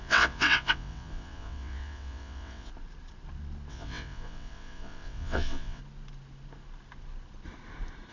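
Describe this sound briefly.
Footsteps scuffing over rock with scattered clicks and clinks of metal climbing gear such as carabiners, over a steady low rumble.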